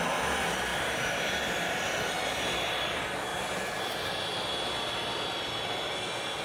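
Electric-driven hydraulic pump of a 1:14-scale radio-controlled Komatsu PC800 excavator whining steadily while the arm and bucket work, a run of high steady tones over a hiss.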